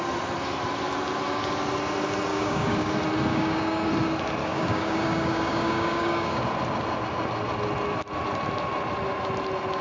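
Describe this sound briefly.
Sur-Ron Light Bee electric dirt bike under way, its motor and drive giving a steady whine over wind and tyre noise.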